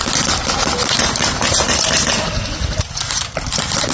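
Airsoft guns firing rapid full-auto bursts: a dense run of sharp clicking shots that thins out briefly about three seconds in, then picks up again.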